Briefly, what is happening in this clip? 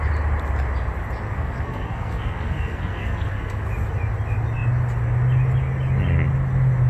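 Outdoor yard background.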